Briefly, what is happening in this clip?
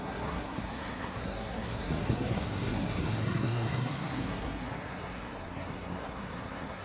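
Road traffic passing on a seaside avenue: steady traffic noise.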